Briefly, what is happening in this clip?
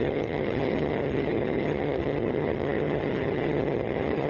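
BMW K1600GT touring motorcycle's inline-six engine running at road speed under steady, heavy wind rush on the bike-mounted camera's microphone.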